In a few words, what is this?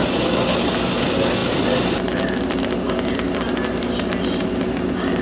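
boiling syrup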